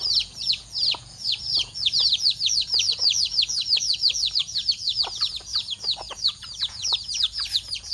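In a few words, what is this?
chicken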